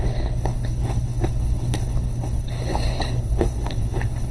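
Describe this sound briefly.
Close-miked crunching and chewing of pieces of Mexican clay pot: repeated sharp crisp crunches as the hard pieces are bitten and ground between the teeth, over a steady low hum.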